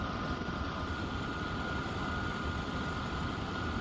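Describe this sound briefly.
A truck-mounted concrete boom pump's diesel engine runs steadily, with a constant whine over it, while the truck's hydraulic boom unfolds.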